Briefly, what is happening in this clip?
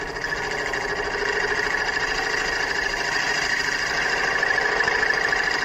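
A hand tool cutting the edge of an aluminum disc spinning on a wood lathe, trimming it round.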